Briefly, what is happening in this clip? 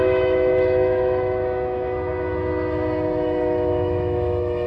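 Union Pacific freight locomotive's air horn blowing a sequence of blasts.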